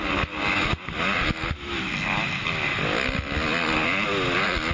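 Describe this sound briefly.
Motocross bike engine heard from the rider's helmet, revving up and falling back again and again as the rider accelerates, shifts and rolls off around the track.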